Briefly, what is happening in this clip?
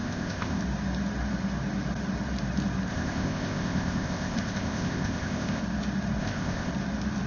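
Fried rice with diced bacon and vegetables sizzling and crackling steadily in a nonstick frying pan while a wooden spatula stirs it.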